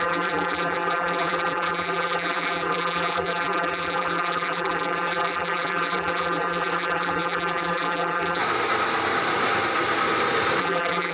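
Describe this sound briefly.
Vertical milling machine running steadily while a center drill spot-drills and countersinks a ring of holes in the part, with a steady whine over a hiss.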